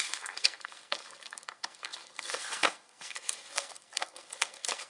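Cardboard and plastic toy packaging being handled, with irregular crinkling, rustling and scattered sharp clicks; the loudest rustle comes about halfway through.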